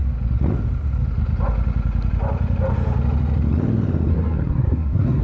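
Royal Enfield Super Meteor 650's parallel-twin engine running steadily at low speed as the motorcycle is ridden slowly.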